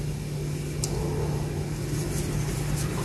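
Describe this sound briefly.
Steady low hum, with a few faint soft ticks as a metal crochet hook works cotton yarn.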